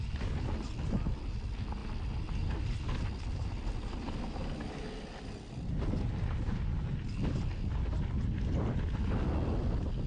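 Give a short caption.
Mountain bike descending a rough bike-park trail at speed: wind buffeting the rider's camera microphone over tyres and frame rattling on the dirt.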